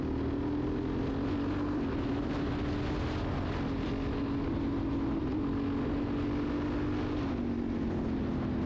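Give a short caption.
Suzuki DRZ400SM's single-cylinder four-stroke engine running on the road, its pitch rising and dropping with throttle and gear changes.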